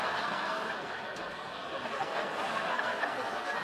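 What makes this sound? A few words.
audience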